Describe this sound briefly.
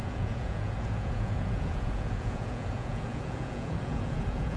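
A car in motion: a steady low rumble.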